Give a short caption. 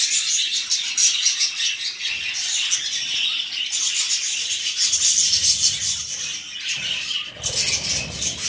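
A flock of budgerigars chattering and chirping continuously, a dense, high-pitched warbling chatter of many birds at once.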